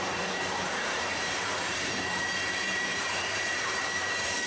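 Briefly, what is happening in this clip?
Loaded covered hopper cars of a freight train rolling past with steady wheel and rail noise.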